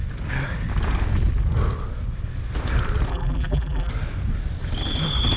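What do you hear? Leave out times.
Wind buffeting an action camera's microphone on a downhill mountain bike at speed, with the bike rumbling and rattling over rough trail.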